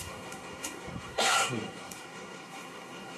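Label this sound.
eating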